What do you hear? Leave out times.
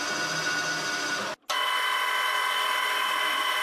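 A few faint clicks as the lathe's carriage is handled.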